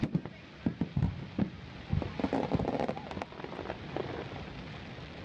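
Aerial fireworks shells bursting in quick succession: a string of sharp bangs, then a denser run of crackling pops about two seconds in, thinning out toward the end.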